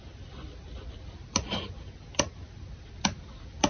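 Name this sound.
mouse clicks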